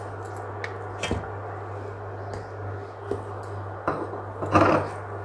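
A metal spoon stirring split, grainy milk with mawa in a steel pan: wet stirring with scattered knocks and scrapes of the spoon on the pan, loudest about four and a half seconds in, over a steady low hum.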